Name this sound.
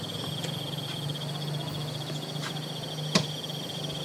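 insect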